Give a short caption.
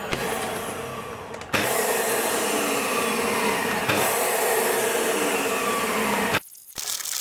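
Vacuum cleaner drawing the air out of a sealed plastic vacuum bag through its valve, compressing a carbon-fibre layup.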